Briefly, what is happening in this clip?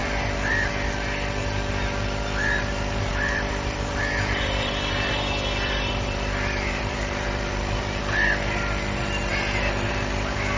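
A steady low machine hum.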